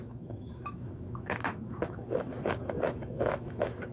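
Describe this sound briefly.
A person biting through and chewing a hard brown earthen bar.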